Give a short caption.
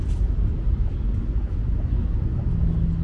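Street ambience: a steady low rumble of road traffic.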